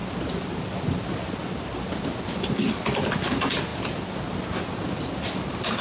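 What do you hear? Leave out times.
A quiet room with scattered light clicks and taps.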